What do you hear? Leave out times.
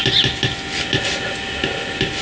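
Apple Pencil's plastic tip tapping and sliding on the iPad Pro's glass screen as short pen strokes are drawn.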